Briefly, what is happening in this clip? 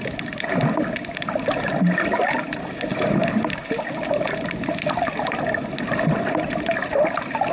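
Water sloshing and gurgling around a swimmer's camera, with irregular small knocks and splashes throughout.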